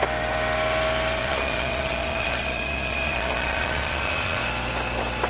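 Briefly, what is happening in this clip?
Mitsubishi Pajero rally car's engine running steadily under load, heard from inside the cabin as the car drives across sand. Its pitch climbs slowly, a steady high whine sits over it, and a few short knocks come through now and then.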